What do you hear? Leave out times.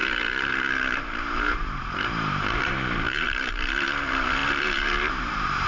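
Motocross dirt bike engine heard from an onboard camera, revving up in repeated rising runs through the gears and dropping back as it is ridden around a dirt track. The engine note cuts out briefly a couple of times where the throttle is shut.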